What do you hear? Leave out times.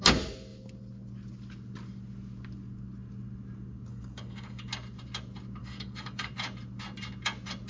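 Hand ratchet wrench clicking in short quick runs as the lift-kit bracket bolts are tightened.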